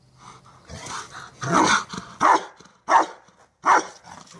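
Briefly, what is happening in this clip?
Rottweiler barking in play.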